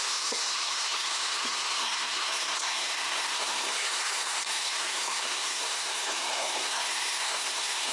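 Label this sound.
frying oil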